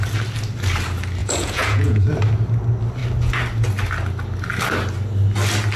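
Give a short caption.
Footsteps and scuffs on a wooden and debris-strewn floor, heard as irregular knocks and clicks over a low rumble of phone-microphone handling noise.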